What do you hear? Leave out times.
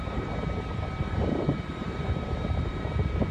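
Freight train rolling past at a distance: a steady low rumble.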